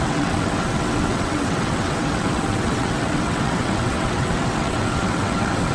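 Nordmeccanica Super Combi 3000 laminator running with film moving through its rollers: a steady mechanical hum and hiss at an even level, with faint steady tones.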